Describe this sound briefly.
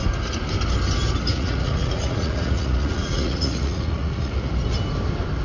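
Distant, steady rumble of a departing Boeing 717's rear-mounted Rolls-Royce BR715 turbofans as it climbs away, overlaid with rapid irregular clicking and rattling.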